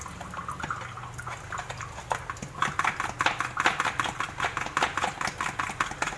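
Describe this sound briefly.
Egg being beaten into seasoned flour in a plastic bowl.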